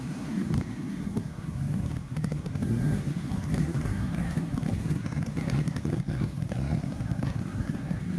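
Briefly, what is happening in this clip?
Small off-road motorcycle engine running on a muddy trail, its revs rising and falling over and over, with knocks and rattles from the bike over rough ground.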